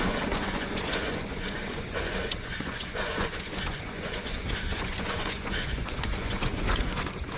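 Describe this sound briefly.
Mountain bike rolling down a dirt singletrack, heard from a camera on the bike or rider: tyres on dirt with a low rumble and a string of rattles and clicks as the bike jolts over bumps.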